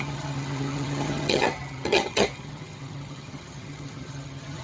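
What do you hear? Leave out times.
Kitchen utensils clinking and knocking against pots and pans over a steady low hum. There are a couple of light clicks early.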